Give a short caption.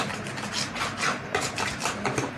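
Chocolate cake batter being stirred by hand in a plastic bowl: a utensil clicks and taps quickly and unevenly against the bowl.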